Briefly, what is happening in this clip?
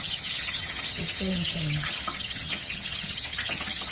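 Stuffed green capsicums frying in smoking-hot oil in a pan.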